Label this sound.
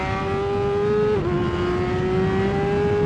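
motorcycle engine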